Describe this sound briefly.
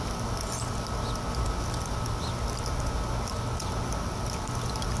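Small solar fountain pump's spray of water jets pattering steadily back into a bucket of water, with a few faint clicks and a low steady rumble underneath.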